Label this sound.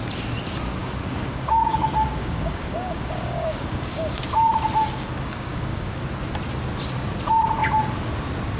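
bird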